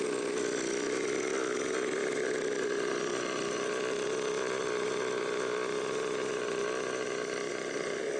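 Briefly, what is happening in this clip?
A tiny turbocharger spun up without the engine running, a loud steady whir that holds one pitch; it still spools freely.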